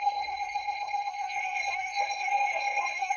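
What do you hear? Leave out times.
NOAA weather radio alert sequence on two Midland weather radios. It opens with a short faint burst of SAME data tones.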